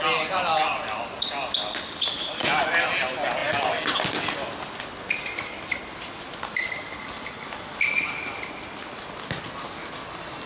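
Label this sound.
football game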